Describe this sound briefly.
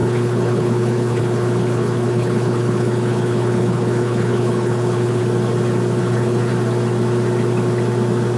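Saltwater aquarium's pump running with a steady hum.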